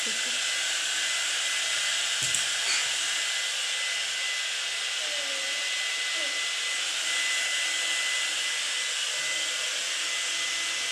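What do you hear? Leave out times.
Handheld electric hair dryer running steadily, blowing on a kitten's fur to dry it: an even rush of air with a thin steady whine over it.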